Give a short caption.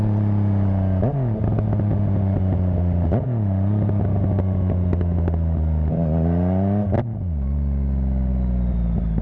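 Yamaha MT-09's three-cylinder engine through a Roadsitalia Double Fire titanium full exhaust with the dB killer removed, under hard acceleration.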